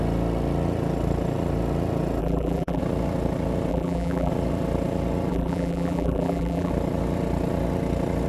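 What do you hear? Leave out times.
Small petrol engine driving a large-capacity water pump, running steadily throughout.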